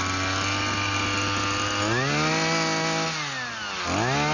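26cc two-stroke brush cutter engine running on test, throttled up to a high whine twice: about two seconds in, held for a second and dropped back, then again near the end.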